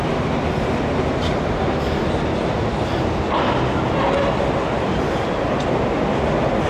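Steady, even rumble of urban background noise, with a brief faint sound about three seconds in.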